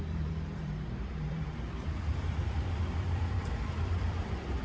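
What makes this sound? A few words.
vehicle engine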